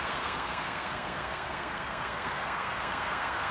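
Steady jet roar of a four-engined Airbus A340-300 on approach, growing slightly louder as it comes nearer.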